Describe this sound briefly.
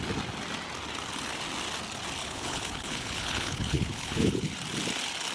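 Wind buffeting the microphone outdoors.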